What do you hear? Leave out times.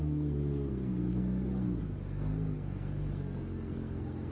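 Ford Fusion sedan starting: a short burst from the starter.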